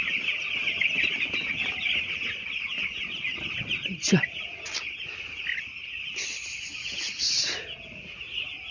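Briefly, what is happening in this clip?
A flock of young broiler chicks peeping continuously, a dense chorus of many overlapping high cheeps.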